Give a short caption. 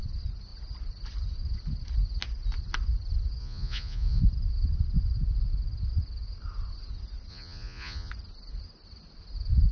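Wind buffeting the microphone.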